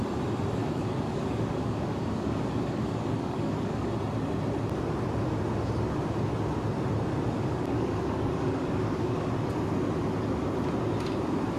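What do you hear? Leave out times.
Steady rushing cabin noise of an Airbus A320 in cruise flight, even and unbroken.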